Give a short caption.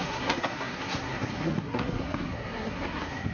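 Side-loader garbage truck running, with clattering knocks as its automated arm lifts and tips a wheelie bin.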